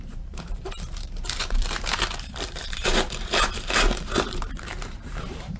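A trading-card pack's wrapper being torn open and crinkled: a run of crackling tears that is loudest between about three and four and a half seconds in.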